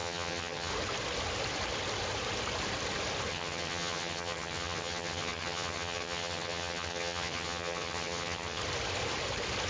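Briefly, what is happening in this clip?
Shallow mountain stream running over stones and small cascades: a steady rush of water.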